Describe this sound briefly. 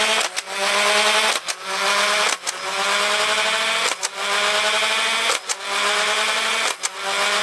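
Nerf Ultra One blaster's motor-driven flywheels whirring steadily.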